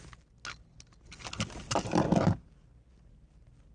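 A couple of light clicks, then a louder rustling, scuffing noise lasting about a second, from about one and a half seconds in.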